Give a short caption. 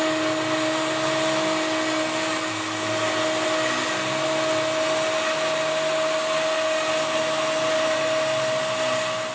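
Router spindle of a CNC-STEP High-Z S-1400/T-105 CNC router running at a steady high whine while milling across an end grain wooden board.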